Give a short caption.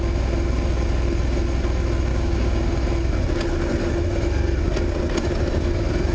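Suzuki SV650 V-twin motorcycle engine ticking over at low revs in sixth gear while the bike rolls downhill with little throttle.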